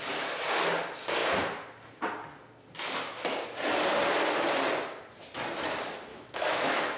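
A loose floor tile scraped along a bare subfloor in repeated rasping strokes, pushing loose debris together into a pile.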